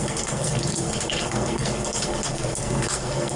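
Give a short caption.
Eggplant wedges frying in oil in a frying pan: a steady sizzle with scattered crackles and pops.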